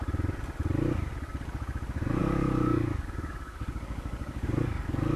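Crossfire RM250 dirt bike's single-cylinder engine running at low speed, its revs rising and falling with the throttle several times: about half a second in, from about one and a half to two and a half seconds in, and again near the end.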